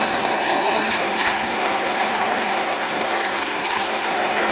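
Small solar-battery-powered electric corn mill running steadily, grinding dried corn kernels fed by hand into its hopper.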